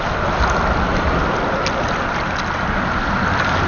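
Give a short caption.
Single-engine turboprop of a DHC-3 Turbo Otter floatplane on approach, a steady engine and propeller drone with a constant high whine.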